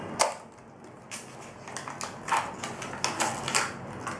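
A small product box being opened and its packaging handled on a desk: a string of uneven short clicks, taps and scrapes of cardboard and plastic.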